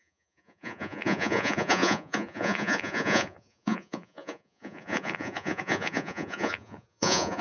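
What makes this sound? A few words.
hand file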